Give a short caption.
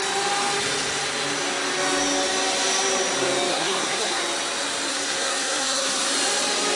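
Small electric motors and propellers of indoor radio-controlled model planes whining steadily, the pitch wavering up and down as the throttle changes.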